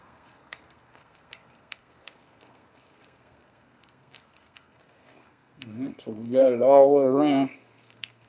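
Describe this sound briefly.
Sticky wheel bearing grease squelching and clicking as gloved hands press it through a tapered roller bearing to pack it: quiet, with many small sharp clicks.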